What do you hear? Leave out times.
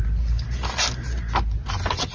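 Paper pages and tags of a handmade journal being handled and turned: scattered soft crinkles and small taps of paper over a low steady hum.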